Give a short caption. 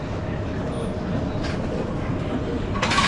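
Gym room noise: a steady rumble with scattered knocks and clanks of equipment.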